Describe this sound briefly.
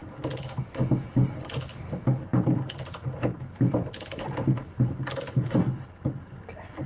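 Ratchet wrench running down a bolt on a motorcycle rear-sprocket carrier.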